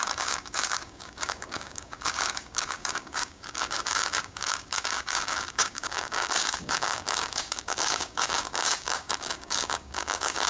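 Layers of a MoYu AoChuang WR M magnetic 5x5 speedcube being turned rapidly by hand: a quick, irregular run of soft plastic clicks and swishes, with the buttery smoothness of the turning audible. Near the end, the older AoChuang GTS-M 5x5 is turned instead.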